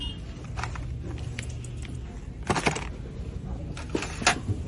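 Plastic toiletry bottles and a deodorant stick clacking and knocking as they are handled, set into a plastic shopping cart and pulled from a store shelf. Scattered sharp clicks, loudest in a cluster about three seconds in and twice more a little before the end, over a low steady hum.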